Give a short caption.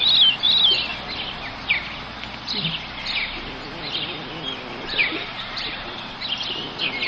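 Birds chirping and singing, many short calls overlapping.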